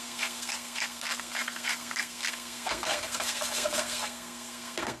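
Diced onions sizzling in butter in a stainless steel skillet, with a string of quick light taps, about three a second, for the first few seconds. Then the pan rattles on the stove grate as it is shaken, ending in one sharp knock about five seconds in.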